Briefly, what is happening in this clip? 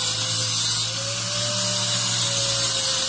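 Electric angle grinder running with a sanding disc, grinding down the weld on a steel pipe fitting: a steady motor whine that wavers as the disc is pressed on, over the hiss of abrasive on metal.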